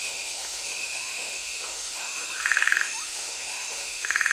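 Two short rattling animal calls, each under half a second of rapid pulses, about a second and a half apart. Behind them is a steady high insect buzz with faint small chirps.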